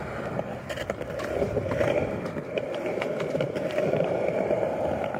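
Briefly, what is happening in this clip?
Skateboard wheels rolling on concrete: a steady rolling rumble, with a few short sharp clacks scattered through it.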